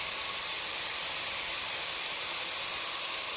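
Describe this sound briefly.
Electric grinder fitted with a homemade paper cutting disc, running at speed and grinding into a Xiaomi (Mi) smartphone's plastic and metal body: a loud, steady, hissing grind with a thin motor whine, its tone changing a few times.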